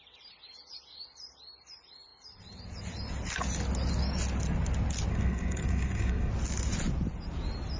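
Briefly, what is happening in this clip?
Small birds chirping faintly.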